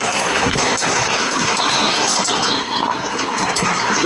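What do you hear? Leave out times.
Shallow stream trickling and flowing over rock slabs, a steady rush of water, with birds chirping now and then.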